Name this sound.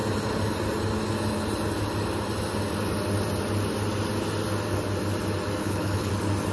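excavator engine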